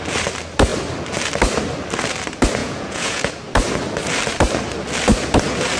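Fireworks display: a quick run of sharp bangs from aerial shells bursting, about one a second, with a hiss filling the gaps between them.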